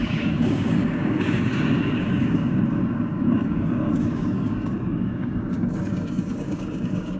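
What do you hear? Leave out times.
A steady low rumble.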